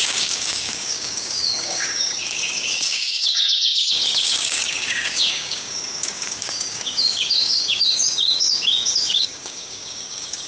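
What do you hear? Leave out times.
Rainforest ambience: many birds chirping and twittering over a steady high insect whine and a background hiss. The ambience jumps abruptly in level a few times.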